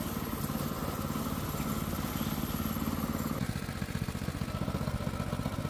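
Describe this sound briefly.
Predator 6.5 hp single-cylinder engine on a drift trike running under way.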